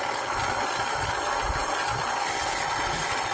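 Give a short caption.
Steady hiss of a handheld gas torch flame heating a solder-tinned silver plate.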